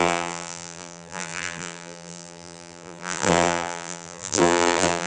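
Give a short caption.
Plastic trim clips of a 1995 GMC Sonoma's interior door panel popping loose as the panel is pried off the door.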